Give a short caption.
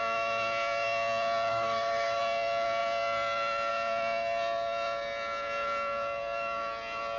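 Federal Signal 500-series fire-hall siren sounding a steady alert at full speed: a continuous chord of two steady tones with no rise or fall in pitch, the signal sounded for a tornado warning drill. It is heard through an old cassette recording, dulled in the highs.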